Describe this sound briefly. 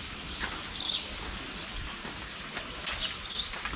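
Small birds chirping in short, repeated calls over a low, steady rumble, with a few sharp clicks.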